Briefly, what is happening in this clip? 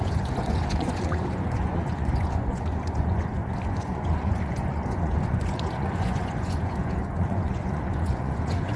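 Sea water lapping and gurgling, with wind noise on the microphone underneath and scattered faint ticks and splashes.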